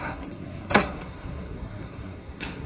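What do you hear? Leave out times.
Stainless-steel tins and lids clinking and knocking against a steel tray.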